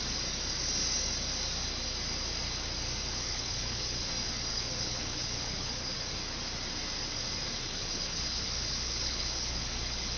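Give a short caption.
Airbus A400M's Europrop TP400 turboprop engines running on the ground.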